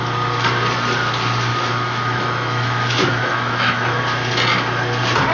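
Electric juicer's motor running with a steady low hum, with a few short knocks as leafy greens are pushed into it.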